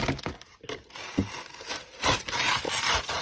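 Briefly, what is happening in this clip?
Plastic blister packaging and cardboard backing of a trading-card pack crinkling and rustling as they are handled and pulled apart, with a few sharp snaps.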